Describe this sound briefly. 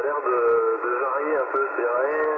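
A voice talking steadily, received over a Yaesu FT-450 HF transceiver in upper sideband. It sounds thin and narrow, with no bass or treble.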